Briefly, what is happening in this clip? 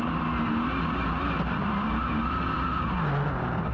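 Rallycross buggy engine heard from on board: idling steadily.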